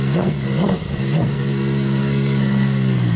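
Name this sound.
motorcycle engine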